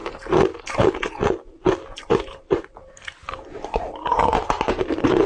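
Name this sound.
ice eating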